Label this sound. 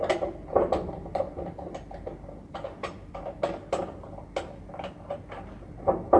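bottle cap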